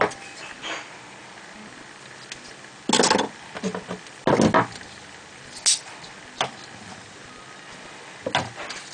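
Rick Hinderer XM-24 folding knife being flipped open and snapped shut: sharp metallic clicks and snaps as the blade swings out and locks or drops closed, about six times, some in quick doubles.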